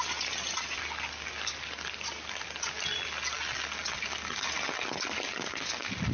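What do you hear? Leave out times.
Steady rushing of rain and running water.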